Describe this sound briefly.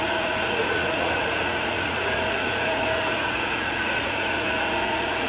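Meba 435G double-column horizontal bandsaw running under power: a steady mechanical whirr with several steady whining tones.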